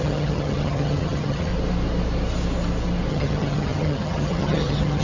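A steady low background hum. Near the end come a few short wet mouth sounds as a boiled potato is bitten and eaten.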